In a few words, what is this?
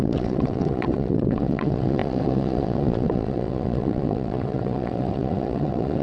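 wind and rain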